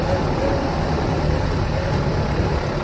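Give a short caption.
Motor vehicle running steadily along a stony dirt track, a constant engine hum over road rumble.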